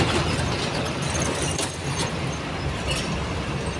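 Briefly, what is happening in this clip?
Road and engine noise heard from inside a moving vehicle at highway speed.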